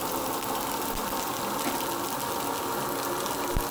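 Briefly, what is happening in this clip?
Omena (small dried sardines) frying in hot oil in a non-stick pan until crispy: a steady sizzle with scattered sharp pops.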